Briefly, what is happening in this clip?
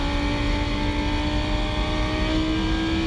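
Lamborghini Huracán's V10 heard from inside the cabin under hard acceleration on track.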